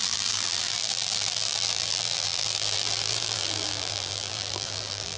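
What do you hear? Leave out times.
N-gauge model of a Tokyu 5050 series 4000-subseries electric train running on its track.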